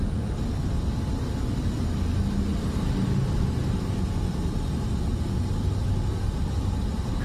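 Steady low mechanical rumble with an even hiss.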